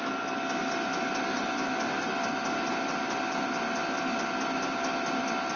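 Vevor 8 kW diesel air heater running hot at high output. Its blower fan runs with a steady whine, and a regular ticking comes at about five ticks a second, the pace of the fuel pump metering diesel at full output.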